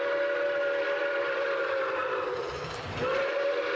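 Steam locomotive whistle blowing two long blasts, several tones sounding together over a hiss of steam. There is a short break about three seconds in.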